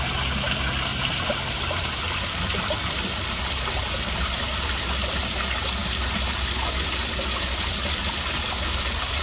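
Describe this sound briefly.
Koi pond waterfall splashing steadily into the pond.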